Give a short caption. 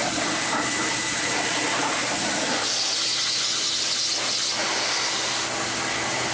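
Vacuum cleaner running in reverse as a blower, a steady loud rush of air that blows dust out from around a refrigerator's condenser coil and fan. The hiss of the air swells and fades several times.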